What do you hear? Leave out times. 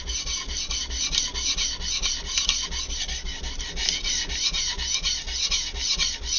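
A HAP40-steel Japanese chef knife being sharpened on a Shapton Glass 120-grit stone.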